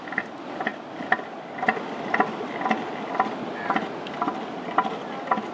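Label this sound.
elephant seal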